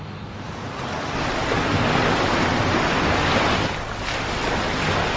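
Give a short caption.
Heavy ocean surf breaking on a rocky shore.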